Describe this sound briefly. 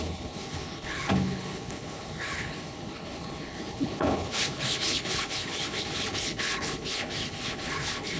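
A cloth rag scrubbed back and forth over the mesh of a wooden screen printing frame, wiping ink out of the screen.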